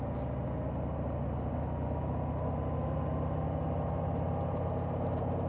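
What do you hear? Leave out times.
Harley-Davidson Sport Glide's Milwaukee-Eight V-twin running under way.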